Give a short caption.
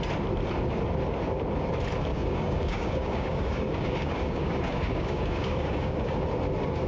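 Funicular car running along its rails: a steady, even rumble of wheels on track, with a faint steady hum running through it.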